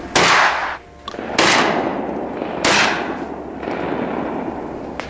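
Three shotgun shots a little over a second apart, each trailing off in a long fading echo, fired at ducks overhead. A light click comes near the end.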